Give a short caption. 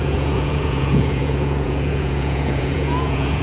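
A truck engine idles steadily.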